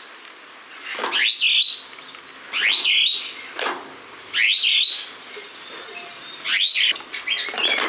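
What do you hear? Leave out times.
Superb starling (Spreo starling) calling.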